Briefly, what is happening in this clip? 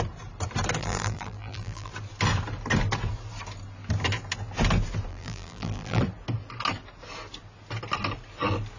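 Plastic dashboard trim panel being worked loose and pulled off by hand: irregular clicks, knocks and rattles of trim clips and panels.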